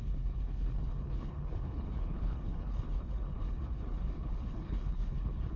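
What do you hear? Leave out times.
Car driving along a road, a steady deep rumble of engine and tyres.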